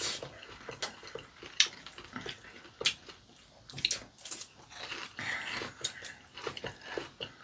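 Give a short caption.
People eating spaghetti and fried pork cutlet: wet chewing, slurping and lip smacks, heard as many short irregular clicks.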